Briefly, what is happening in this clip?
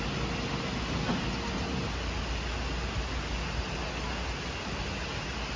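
Steady rain falling, an even hiss with no break.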